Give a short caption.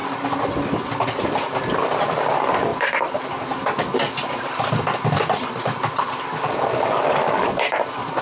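Large Bridgestone tractor tyres being unloaded by hand from a box trailer: irregular knocks, thuds and clatters as a tyre is rolled and bumped across the trailer's floor and walls, with scuffing and rumbling between the knocks.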